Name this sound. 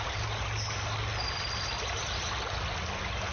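ambient noise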